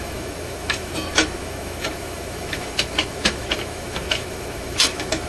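Irregular clicks and clacks from the RCA Victor 65U's 78 rpm record player mechanism and tone arm being worked by hand, about a dozen in all, the sharpest about one and a half seconds in and about five seconds in.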